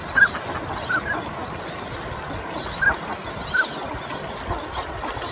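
A flock of northern pintails on the water, with drakes giving short whistled calls, about seven scattered notes over a steady background hiss.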